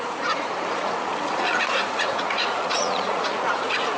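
Riverside ambience: a steady background murmur with scattered short waterfowl calls, quick chirps and brief rising-and-falling cries.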